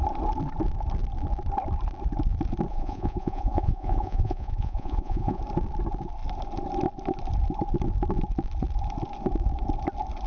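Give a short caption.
Underwater ambient noise picked up by a camera held below the surface.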